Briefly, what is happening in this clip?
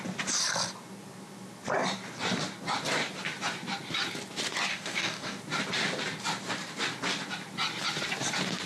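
Boston terrier panting hard, with many quick irregular clicks and scuffs.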